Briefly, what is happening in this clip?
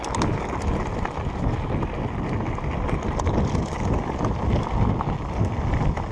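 Trek Slash 8 mountain bike rolling down rocky singletrack: tyres running over loose stones with frequent short knocks and rattles, under heavy wind noise on the microphone.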